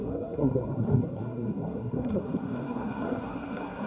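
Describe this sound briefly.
Underwater bubbling and gurgling from scuba divers' regulator exhaust bubbles.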